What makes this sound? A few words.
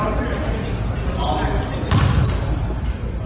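basketball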